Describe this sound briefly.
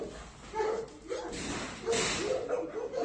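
Dogs whining and yipping through a kennel fence in a string of short, pitch-bending calls.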